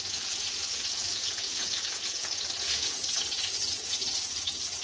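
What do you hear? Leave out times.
Hot oil sizzling and crackling in a kadai as fried potato bondas are lifted out with a slotted spoon.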